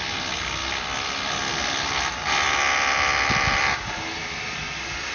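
A small power tool's motor running with a high whine, switched on abruptly, running louder for about a second and a half in the middle before easing back.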